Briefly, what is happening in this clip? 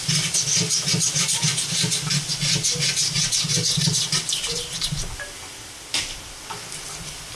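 Razor blade scraping calcium deposits off aquarium glass in rapid back-and-forth strokes, stopping briefly a few times.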